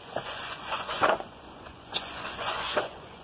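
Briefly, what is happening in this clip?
Pages of a large paperback colouring book being turned by hand.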